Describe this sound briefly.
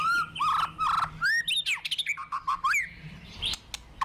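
White-rumped shama (murai batu) calling in an aggressive 'fighter' style: rapid runs of short, sharp, hooked whistled notes and down-sweeping calls.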